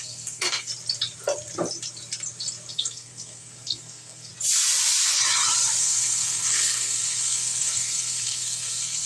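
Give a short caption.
Metal spatula scraping and clinking against an aluminium wok as aromatics sauté in oil.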